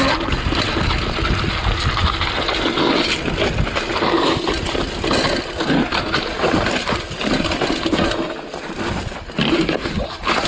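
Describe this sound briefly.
Mountain bike ridden over a dry, stony dirt singletrack: tyres crunching on loose dirt and rocks, with the bike's parts rattling and clattering over the bumps.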